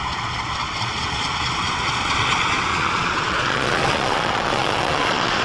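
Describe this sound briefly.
DB Class 50 2-10-0 steam locomotive sounding a long warning whistle for a level crossing, echoing off the woods, its pitch dipping as the engine draws near.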